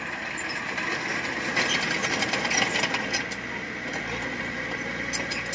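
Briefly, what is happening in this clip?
Heavy diesel earthmoving machinery working: an engine runs steadily.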